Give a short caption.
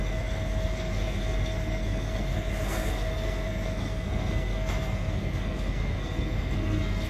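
A steady mechanical hum with a low rumble and a constant thin whine.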